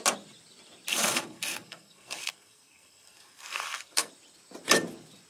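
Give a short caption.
Cordless Makita drill-driver running in short bursts on fasteners in an aluminum boat's top rail, with scattered clicks and metal knocks.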